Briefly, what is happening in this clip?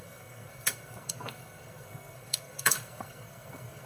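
A metal spoon and chopsticks clinking against a ceramic bowl as sliced turnip and greens are tossed with cod roe dressing.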